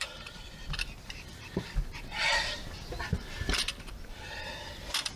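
Irregular footsteps and scuffs on stony ground, with one short breathy rush about two and a half seconds in.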